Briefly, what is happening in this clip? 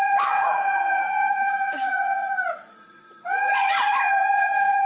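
A Maltipoo howling along with a man who howls with it: two long, held howls, really loud.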